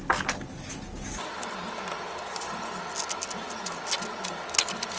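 Paper rustling as a sheet of white chart paper is handled, then a few sharp scissor snips, scattered and irregular, as small paper circles are cut out.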